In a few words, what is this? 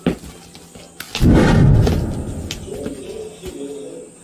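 kitten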